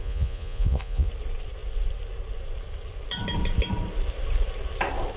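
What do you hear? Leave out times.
A metal spoon and ladle stirring and scraping tomato masala frying in an aluminium pressure cooker, with a faint sizzle.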